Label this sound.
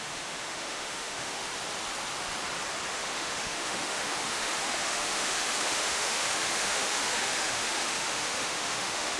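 river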